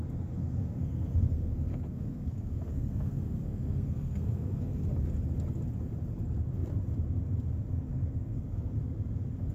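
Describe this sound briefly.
Steady low rumble of a car's engine and tyres on the road, heard inside the cabin while driving at a steady pace.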